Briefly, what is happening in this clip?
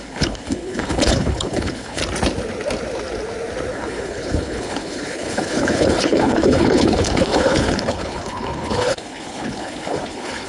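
Segway X260 electric dirt bike ridden over a rough, rocky trail: tyres rolling over dirt and stones, with many sharp knocks and rattles as it hits rocks.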